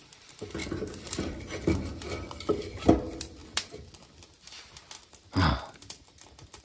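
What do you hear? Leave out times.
Wood-burning sauna stove with its firebox door open: the fire crackles in quick irregular clicks while a split log is pushed in, with knocks of wood against wood and the stove.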